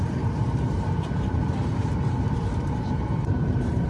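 Jet airliner cabin noise: a steady low rumble from the engines and air system, with a few faint steady whining tones above it.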